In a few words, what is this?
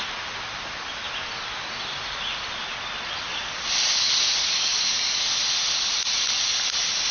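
camp stove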